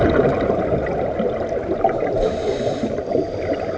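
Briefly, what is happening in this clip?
Scuba diver breathing through a regulator underwater.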